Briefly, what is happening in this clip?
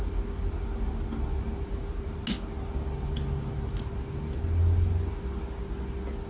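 Steel lock pick working the pins of a brass pin-tumbler lock cylinder under tension.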